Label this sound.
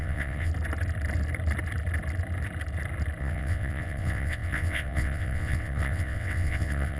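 wind noise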